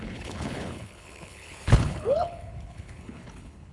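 Downhill mountain bike riding over a dirt trail, its tyres rumbling on the ground. There is a sharp knock about two seconds in as it hits a bump, then a brief squeal that rises and then holds.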